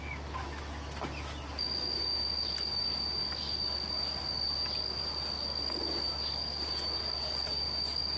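An insect's steady, high-pitched buzzing that starts about one and a half seconds in and holds one unbroken pitch.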